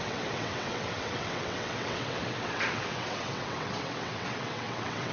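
Steady background hiss with no clear source, and one brief short sound about two and a half seconds in.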